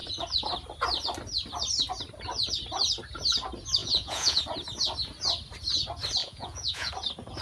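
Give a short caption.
Chickens.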